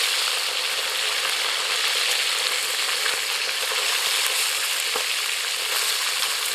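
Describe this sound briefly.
Tilapia pieces sizzling steadily as they shallow-fry in hot mustard oil in a kadai, with a few light scrapes and taps of a metal spatula turning them.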